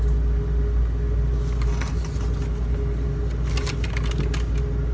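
Small clicks and taps of a porcelain plate being handled, in two short clusters, over a steady low hum.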